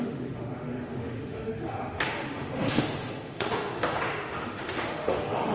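Spear-and-buckler sparring: sharp knocks and clacks of spear shafts meeting shafts and bucklers, one at the start and then a quick run of strikes about half a second to a second apart through the middle, with shoes scuffing on concrete pavement. The hits ring a little under the concrete ceiling.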